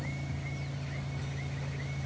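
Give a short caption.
Wakeboard boat's inboard engine running steadily at towing speed, mixed with the rush of its wake. A faint high squeak repeats irregularly over it.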